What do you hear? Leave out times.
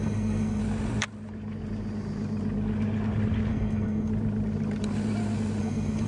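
Boat's engine running with a steady low hum.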